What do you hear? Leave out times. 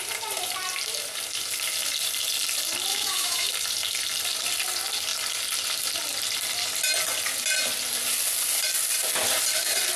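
Sliced onions and potato pieces sizzling in hot oil in a steel pot, a steady frying hiss as the onions brown and the potatoes half-cook.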